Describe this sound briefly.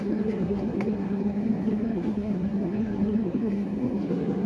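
Steady low machine hum that holds an even pitch throughout, with a few faint clicks.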